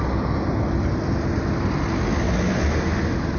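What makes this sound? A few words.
road traffic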